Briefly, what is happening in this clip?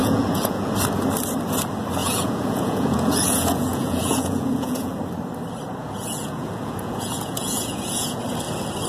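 Axial SCX24 Deadbolt micro crawler's small 88T electric motor and worm-gear drivetrain whining as it crawls over rocks, the pitch shifting as the throttle changes. Scattered clicks and scrapes of the tyres and chassis on stone come through.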